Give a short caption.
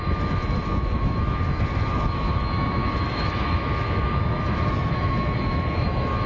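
The three General Electric CF6-50 turbofans of a McDonnell Douglas MD-10-30F running at taxi power as the jet rolls along the taxiway. A steady jet rumble carries a high whine that holds on one pitch, with fainter, higher tones above it.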